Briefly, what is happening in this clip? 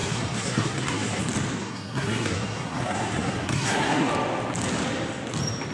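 Several basketballs bouncing on a hardwood gym floor, their thuds overlapping in a steady clatter that echoes around the large hall.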